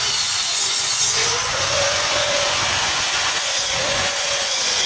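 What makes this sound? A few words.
angle grinder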